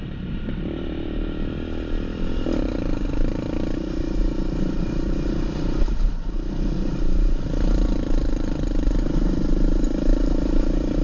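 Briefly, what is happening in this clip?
Dirt bike engine running while riding along a dirt road, its note rising and falling with the throttle.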